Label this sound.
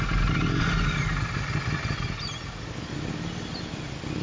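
motorcycle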